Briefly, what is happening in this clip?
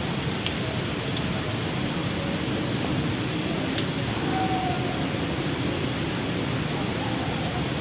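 Night forest insect chorus.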